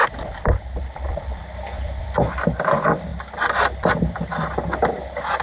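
Underwater sound picked up by a GoPro inside a submerged lobster trap: a low steady water rumble with scattered irregular clicks and knocks, the sharpest about half a second in.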